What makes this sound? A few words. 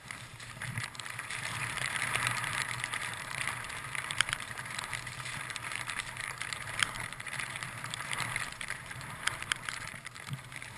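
skis in snow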